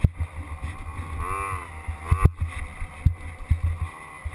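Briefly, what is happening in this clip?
Small dirt bike engine running on a trail ride.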